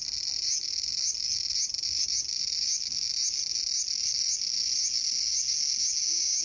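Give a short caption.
Cicada singing in a tree.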